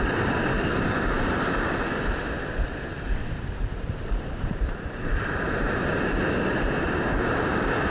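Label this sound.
ocean surf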